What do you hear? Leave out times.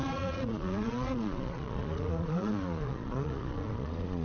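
Snowmobile engine revving up and down over and over as the rider works the throttle.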